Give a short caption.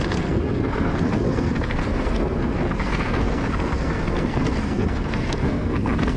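Wind rushing over the camera microphone and a mountain bike's tyres rolling fast on a dirt trail, with the bike's rattles and knocks over bumps.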